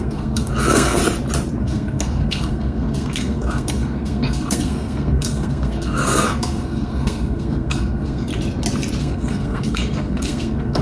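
Close-miked eating of black bean noodles: chewing and small mouth clicks throughout, with two louder noisy bursts, one about half a second in and one a little past halfway.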